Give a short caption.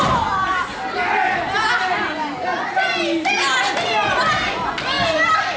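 Audience of children and adults shouting and calling out in a hall during a wrestling match.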